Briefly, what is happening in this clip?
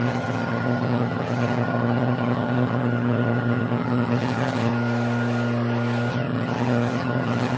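Leaf blower running steadily at constant speed, a steady engine tone under the rush of air from the nozzle as it blows debris off the lawn.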